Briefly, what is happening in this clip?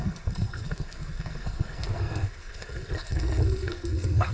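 Muffled underwater sound picked up by a submerged camera: a low rumble of moving water with scattered clicks and pops.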